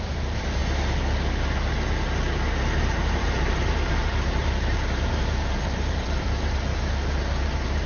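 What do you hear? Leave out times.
Helicopter in flight heard from inside the cabin: a loud, steady drone of turbine engine and rotor.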